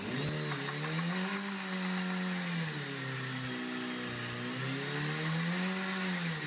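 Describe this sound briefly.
BMW HP4's 999 cc inline-four revving hard in a stationary burnout, the rear tyre spinning and smoking against the ground.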